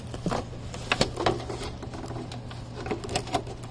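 Power cords being handled and a plug worked into a power strip: scattered light clicks and plastic rattles over a steady low hum.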